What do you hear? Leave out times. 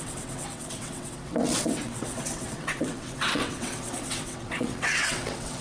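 Marker writing on a whiteboard.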